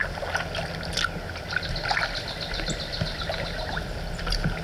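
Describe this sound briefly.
Kayak paddle strokes: water splashing and dripping off the blades.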